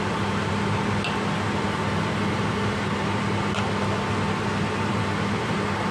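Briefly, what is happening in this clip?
Steady hum of an electric fan with a low drone. Over it come about half a dozen sharp, scattered clinks of a metal ladle knocking against a stainless steel pot during stirring.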